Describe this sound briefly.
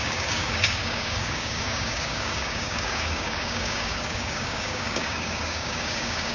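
Sugar syrup boiling and sizzling in a nonstick pan with boiled vermicelli stirred into it, a steady hiss like rain.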